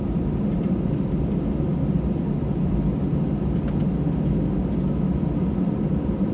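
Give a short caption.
Jet airliner cabin noise while taxiing after landing: a steady low rumble from the engines at taxi power and the rolling airframe, heard inside the cabin, with a faint steady whine.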